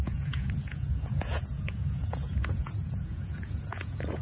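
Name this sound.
insect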